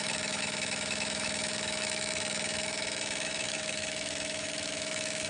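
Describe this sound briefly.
Microcosm M89 miniature steam engine running steadily on steam from its small brass boiler, a continuous, even mechanical running sound with no change in speed.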